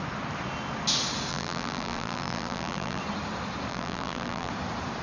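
Steady street traffic noise from passing vehicles, with a short, sharp hiss about a second in.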